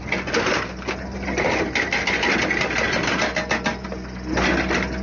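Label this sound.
hydraulic breaker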